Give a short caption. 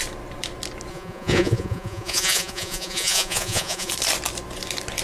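Foil wrapper of a 2012-13 Panini Certified hockey-card pack crinkling and tearing as it is slit and pulled open by hand: a string of sharp crackles.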